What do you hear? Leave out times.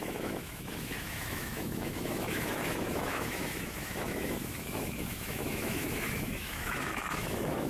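Wind buffeting the microphone.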